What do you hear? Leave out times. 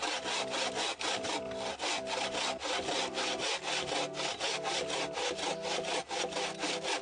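Wooden-framed bucksaw cutting through a pine log in quick, even back-and-forth strokes.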